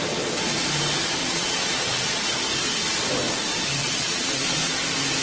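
WRAVOR WRC 1250 AC horizontal band sawmill running, a steady mechanical noise of its motors and machinery.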